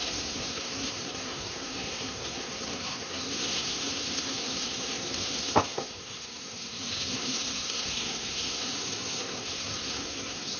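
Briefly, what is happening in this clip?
Kitchen tap running steadily into a stainless steel sink.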